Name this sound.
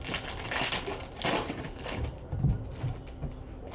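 card pack wrapper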